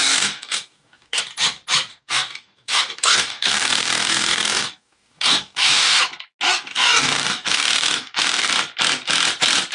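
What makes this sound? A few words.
impact driver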